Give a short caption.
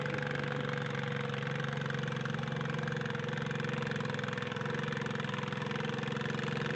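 Modified garden pulling tractor's engine running hard at steady revs as it drags a weight-transfer sled, growing gradually louder as it comes closer.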